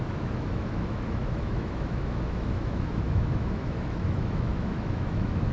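Wind buffeting the microphone: a steady low rumble with a fainter hiss above it and no distinct events.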